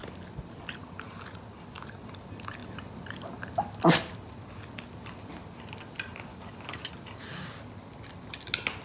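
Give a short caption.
A Pekingese crunching dry kibble from a stainless steel bowl: irregular, sharp, faint crunches.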